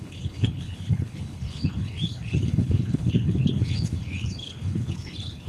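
Birds chirping in short, scattered calls over a low, uneven rumble.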